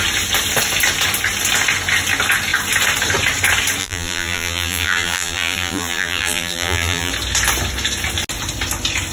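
Food sizzling on the stove while a spatula scrapes and knocks in a wok, scooping out fried rice; a steady hiss broken by many small scrapes and ticks.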